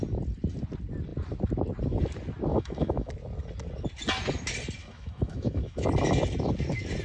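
Horses running on a dirt arena floor after a steer, hooves thudding in quick, uneven beats, with people calling out twice in the second half.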